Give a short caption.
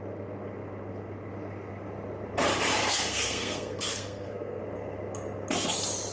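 Air-fed paint spray gun triggered in short bursts.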